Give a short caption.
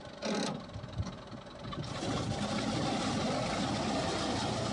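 Tractor engine running under load as its side-mounted wheat reaper-binder cuts standing wheat.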